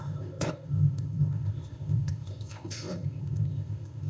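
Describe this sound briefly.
Scattered small clicks and rustles of a radio's circuit board, plastic casing and wire leads being handled, over a steady low hum.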